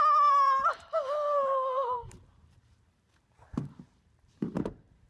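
A high-pitched, drawn-out wailing voice in two long held notes, the second slightly lower, followed by two short thumps a few seconds later.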